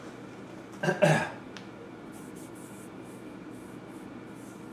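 Enco metal lathe spindle coasting to a stop after switch-off, leaving a low steady hum. About a second in there are two short, loud sounds close together.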